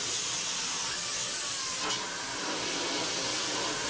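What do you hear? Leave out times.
High-pressure sewer jetter blasting water through its hose into a blocked floor drain: a steady loud hiss.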